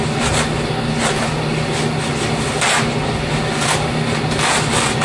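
Steady low hum of room tone, with two brief soft rustles about two and a half and four and a half seconds in.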